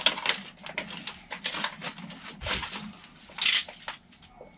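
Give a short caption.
Clear plastic packaging bag crinkling and rustling in irregular crackles as it is handled and pulled open around a model glider fuselage.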